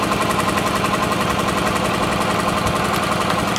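Homemade Stirling engine running steadily while it drives a small generator, with a quick, even beat. A light click near the end.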